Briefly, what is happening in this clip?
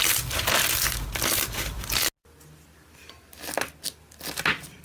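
Slime ASMR handling sounds in three parts. First, hands press and pull clear slime over purple beads with dense crackling.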